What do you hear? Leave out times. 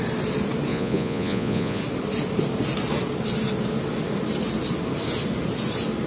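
Dry-erase marker writing on a lined whiteboard: a run of faint, short, high-pitched squeaky strokes, one letter-stroke after another, with brief pauses between words.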